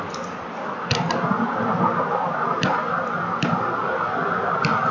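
Computer mouse clicking about five times, sharp separate clicks, over a steady background hiss that comes up about a second in.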